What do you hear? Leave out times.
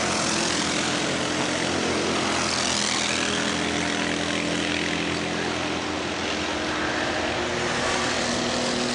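Several racing kart engines running hard as the karts lap and pass, their pitch rising and falling as the drivers lift and accelerate through the corners.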